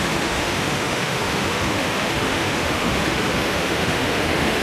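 Floodwater pouring into an underground car park: a steady, even rush of water.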